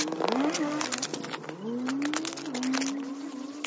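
Gloved hand patting and smoothing packed snow, with scattered crisp crunches. Under it runs a faint, low, wavering call that glides up and down.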